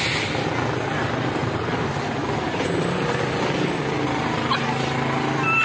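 Jeepney engine idling, a steady low drone, with a short, high falling cry near the end.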